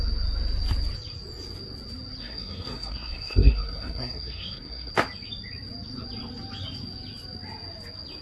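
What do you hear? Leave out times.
Outdoor rural ambience: a steady high-pitched insect drone with scattered bird chirps.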